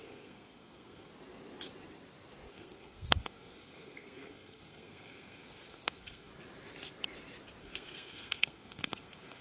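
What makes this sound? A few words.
footsteps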